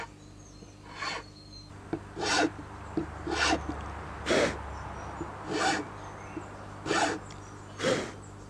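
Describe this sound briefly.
Steel hand file rasping across a hickory tomahawk handle, cutting a decorative cross pattern into the wood.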